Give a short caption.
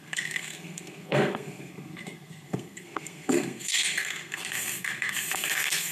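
Aerosol spray paint cans hissing onto a canvas.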